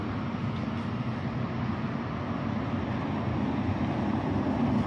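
Road traffic: a steady low engine hum with road noise, growing slightly louder toward the end.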